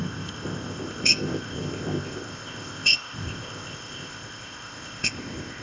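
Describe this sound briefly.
A bird calling repeatedly.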